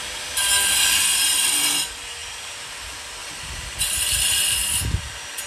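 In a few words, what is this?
angle grinder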